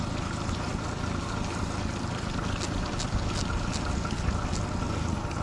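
Honda 30 four-stroke outboard running steadily at slow trolling speed, with wind and water noise over the boat. A few faint ticks come in the middle.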